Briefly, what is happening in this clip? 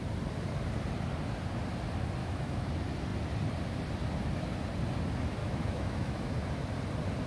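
Düden Waterfall's falling water rushing: a loud, steady, unbroken wash of noise.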